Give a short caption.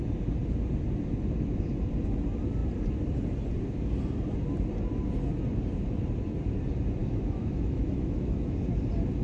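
Steady cabin noise of an airliner in flight: a low, even rumble of the engines and rushing air heard inside the cabin.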